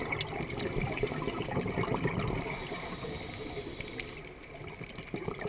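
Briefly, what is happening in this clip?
A scuba diver breathing through a regulator underwater.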